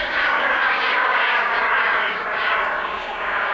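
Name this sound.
model jet turbine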